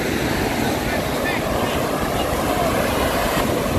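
Steady beach ambience: a continuous wash of noise with faint voices in the background.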